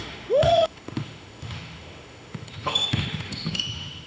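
Basketball bouncing on an indoor gym court, with sharp knocks through the stretch. A short loud rising squeal comes about half a second in, and there are short high squeaks near the end.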